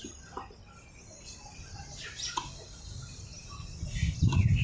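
Birds chirping in the background with short high calls, and a few low thumps near the end.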